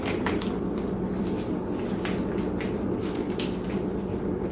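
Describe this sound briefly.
Crinkling and crackling of a foil-laminate MRE retort pouch being squeezed and kneaded to push out beef macaroni: a string of irregular sharp crackles over a steady low hum.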